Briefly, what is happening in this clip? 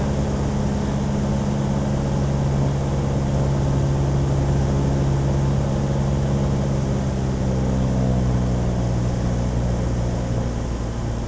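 Cessna 150's Continental O-200 four-cylinder engine and propeller heard from inside the cabin. The engine runs steadily, its note sinking a little.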